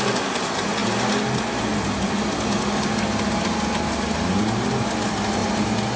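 Off-road 4x4 engine running at low revs, its pitch wavering slightly as the throttle changes.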